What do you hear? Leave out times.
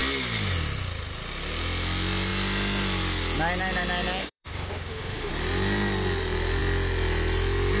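KTM 390 Adventure's single-cylinder engine revving up and down again and again under load as the bike struggles up a steep, slippery dirt climb, the rear tyre slipping for grip.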